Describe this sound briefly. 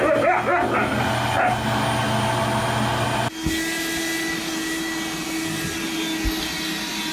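A husky barks and yips in rapid, loud bursts over the steady hum of a running upright vacuum cleaner.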